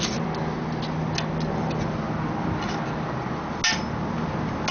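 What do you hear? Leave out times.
Sharp clicks and knocks of hard plastic being handled as a sewing machine's plastic extension table is taken off and moved about. There are a handful of separate clicks.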